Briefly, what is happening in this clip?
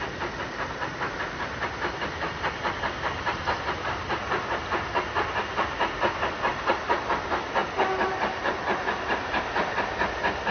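Steam locomotive approaching under power, its exhaust chuffing in a steady, even rhythm that grows louder as it nears.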